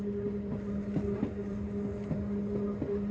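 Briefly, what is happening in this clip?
Electric narrow-gauge train running, heard from inside a carriage: a steady low motor hum over a rolling rumble, with a few irregular clicks and knocks from the wheels and track.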